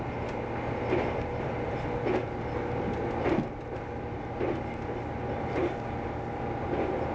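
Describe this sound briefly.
Diesel railcar (Bombardier Itino) running at speed, heard from the driver's cab.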